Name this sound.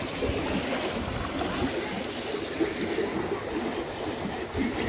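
flowing water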